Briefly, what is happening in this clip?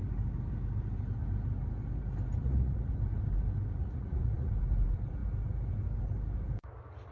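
A loader's engine runs steadily close by as its bucket tips a load of compost into a ute's tray, heard from inside the ute's cab as a low rumble.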